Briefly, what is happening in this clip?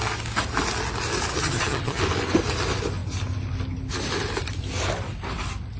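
Dense crackling and rustling as cat food is handed out by hand onto a concrete floor to a crowd of cats crowding in to eat.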